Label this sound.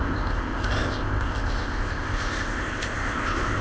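road traffic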